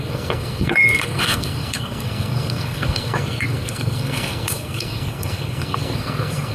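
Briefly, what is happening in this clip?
A metal spoon and ladle clink against ceramic bowls as soup is scooped and served. There are a few sharp clinks spread through, over a steady low hum.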